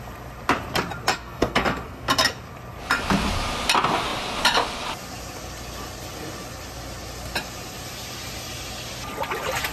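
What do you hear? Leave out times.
Busy restaurant-kitchen cooking sounds: a steady hiss with frequent sharp clinks and clatters of metal pots and utensils.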